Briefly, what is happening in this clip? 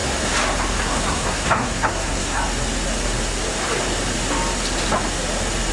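Steady hiss of escaping steam from an LMS Stanier Black 5 4-6-0 steam locomotive standing at the platform, with a few light clanks and faint voices.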